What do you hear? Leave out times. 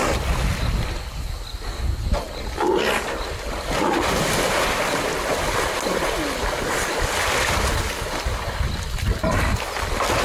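Lions growling and snarling as they wrestle a waterbuck in a river, over heavy splashing and churning water.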